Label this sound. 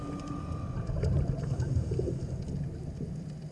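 underwater camera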